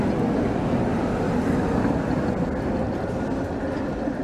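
CKD Tatra T4D/B4D tram set passing close by: steady running noise of its wheels on the rails, getting quieter toward the end.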